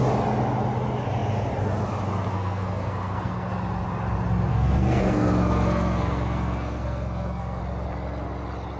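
Road traffic going by on a two-lane highway: one vehicle passes right at the start and another about four and a half seconds in, tyre noise and engine hum swelling and fading.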